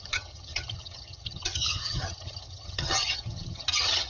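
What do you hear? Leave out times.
A spoon or ladle stirring and scraping in a cooking pot, with repeated sharp strokes over the steady sizzle of frying food.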